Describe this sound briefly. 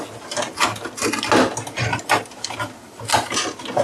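Scattered clicks and knocks of a computer motherboard being worked out of its cramped sheet-metal desktop case.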